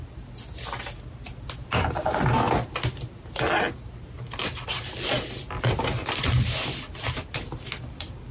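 Double-sided tape being unrolled and pressed along waterproof canvas beside a zipper: faint, scattered tearing and rustling with small clicks, the loudest strokes about two, four and a half and six and a half seconds in.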